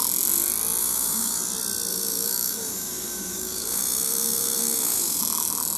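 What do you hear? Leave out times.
Maxon 2140.937 brushed DC motor running unloaded on a DC supply: a steady high whine over a hum.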